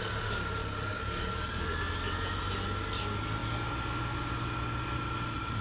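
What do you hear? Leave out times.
City transit bus engine running as the bus pulls through a turn and drives off.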